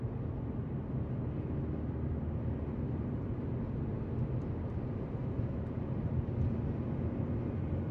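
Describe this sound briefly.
Steady road and engine noise of a car driving on a motorway, heard inside the car's cabin.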